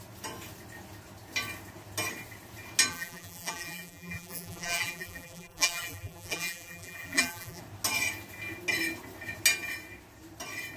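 Metal spoon stirring peanuts as they dry-roast in a pan: irregular clinks and scrapes against the pan, some with a short metallic ring, roughly one or two a second.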